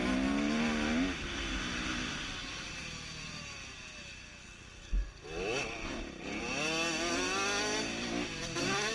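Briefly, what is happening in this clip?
Dirt bike engine revving hard in repeated rising sweeps as it is shifted up through the gears, heard from the rider's helmet.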